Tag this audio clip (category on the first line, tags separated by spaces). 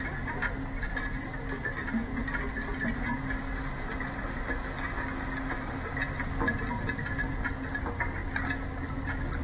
Soundscapes > Nature
artistic-intervention data-to-sound Dendrophone field-recording natural-soundscape nature phenological-recording raspberry-pi sound-installation soundscape weather-data